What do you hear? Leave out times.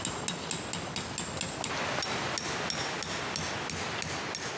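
Tent pegs being driven into gravel ground with a peg hammer.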